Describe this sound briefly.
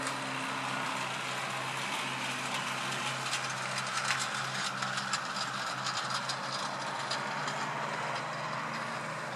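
A steady engine hum, like a vehicle or machine idling, its pitch drifting slightly, over a constant rushing noise.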